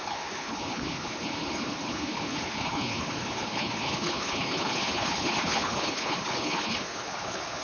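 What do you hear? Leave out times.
Sawmill machinery running steadily.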